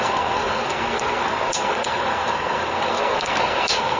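Hard plastic parts of a Bakugan toy clicking as they are folded and pressed shut into its ball form: a few sharp, separate clicks over a faint steady hum.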